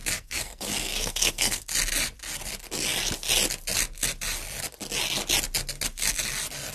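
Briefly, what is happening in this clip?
Velcro (hook-and-loop) strips being peeled apart, one rasping rip after another with short breaks between pulls.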